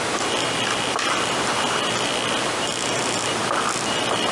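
A few small, sharp clicks and taps of plastic and glass, the sharpest about a second in, as a replacement LCD and touchscreen assembly is pressed and shifted into a Nexus 7 tablet's frame by hand. Faint steady hiss underneath.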